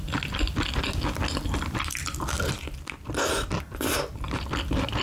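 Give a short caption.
Close-miked crunching and chewing of a crispy fried Monte Cristo sandwich dipped in sauce.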